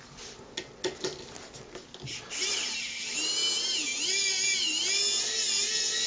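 A WOWStick pen-style electric precision screwdriver whining as it backs out a screw from a 3D printer's control box, its pitch wavering up and down. A few light handling clicks come before the motor starts about two and a half seconds in, and the sound cuts off suddenly near the end.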